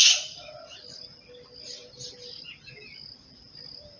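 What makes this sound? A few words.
partridge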